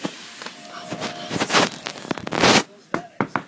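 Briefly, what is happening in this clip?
Handling noise from a handheld recording device being moved about.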